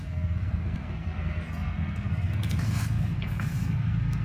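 Light metallic clicks and scrapes from hand-work on a small metal fitting attached to a wooden stick, a few sharp ticks spread through, over a steady low hum.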